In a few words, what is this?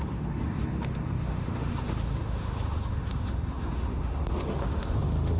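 vehicle engine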